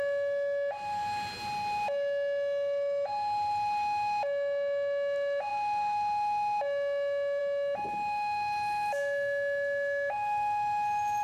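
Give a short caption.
Railway level-crossing siren sounding its two-tone warning.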